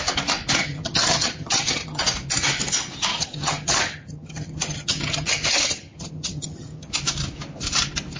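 Rapid, irregular metallic clicking and tapping from tools and fittings being worked against a stainless-steel conveyor frame as a position screw is tightened. The clicks come thick and fast, then thin out after about six seconds.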